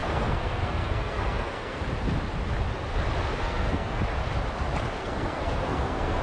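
Small surf waves washing over a shallow reef shoreline, a steady rush of water, with wind buffeting the microphone and adding a low rumble.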